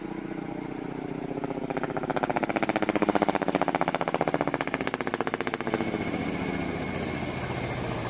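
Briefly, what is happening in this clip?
Helicopter flying with a water bucket slung beneath it, its rotor and engine growing steadily louder as it approaches.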